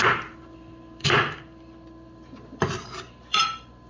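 Kitchen knife chopping pineapple into smaller pieces: about five separate sharp chops at uneven spacing.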